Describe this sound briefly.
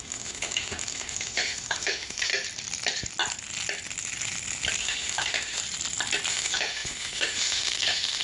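A piece of butter melting in a hot frying pan, sizzling with frequent sharp crackles and pops.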